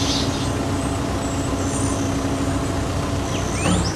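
Farm loader's engine running with a steady low hum, with faint bird chirps above it and two quick rising bird calls near the end.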